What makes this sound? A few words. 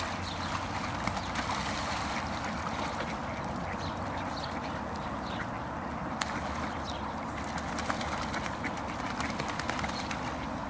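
duck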